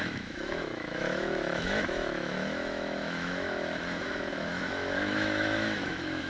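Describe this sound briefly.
Off-road motorcycle engine revving up and down with the throttle as the bike rides a rough dirt trail.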